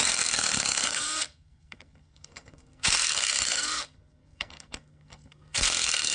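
Mac impact wrench zipping cylinder head bolts out of a flathead V8 block: three bursts of about a second each, the last starting just before the end, with light clicks between.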